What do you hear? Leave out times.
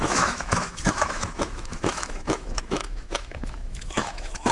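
Shaved ice topped with passion fruit pulp and seeds being bitten and chewed close to the microphone: a dense, continuous run of crunches.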